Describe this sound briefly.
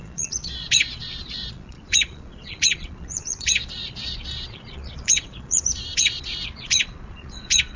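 Small songbirds chirping.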